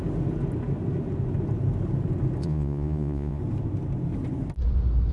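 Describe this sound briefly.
Car engine and tyre noise heard from inside the cabin while driving on a snowy road, a steady low rumble.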